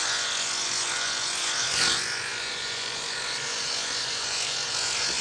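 Electric dog clippers fitted with an extension comb running steadily as they clip the coat on a dog's head and neck.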